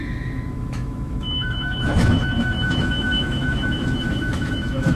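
An X60B commuter train's door-closing warning signal starts about a second in: a rapid, steady beeping of two high tones that continues. The train's equipment rumbles low underneath, and there is one loud thump a little over one and a half seconds in.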